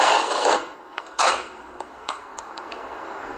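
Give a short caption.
Scraping and crinkling as an aluminium foil takeaway tray is handled with a plastic knife.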